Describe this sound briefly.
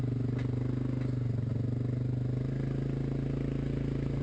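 ATV engine running at a steady, even pitch while towing at low speed, with a few sharp knocks and rattles from the machines on the rough trail.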